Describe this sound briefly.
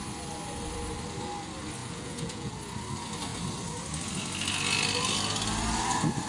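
Small kei van pulling away and driving off at low speed, its engine note gliding down and up as it moves off.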